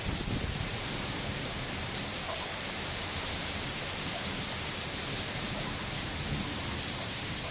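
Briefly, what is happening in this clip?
Steady heavy rain falling, an even hiss.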